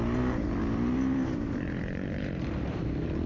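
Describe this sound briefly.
Honda Tornado trail bike's single-cylinder four-stroke engine ridden hard.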